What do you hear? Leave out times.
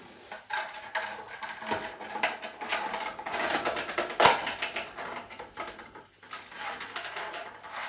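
Hand-handling of a refrigerator's plastic fan motor housing: irregular plastic clicks, knocks and scraping as the parts are worked on, with a few sharper knocks along the way.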